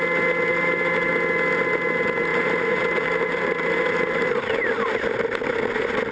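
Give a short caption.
An FPV model aircraft's motor and propeller, heard from the onboard camera with heavy wind rush and buffeting.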